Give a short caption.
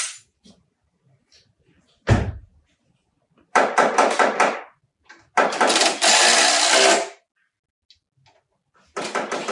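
Workshop tool noise during bodywork repair.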